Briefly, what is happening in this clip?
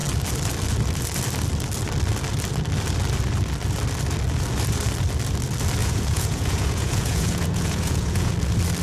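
Heavy rain drumming on a moving car's windshield and roof, heard inside the cabin over a steady low rumble of road and engine noise.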